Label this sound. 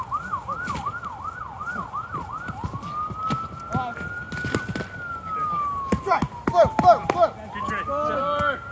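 siren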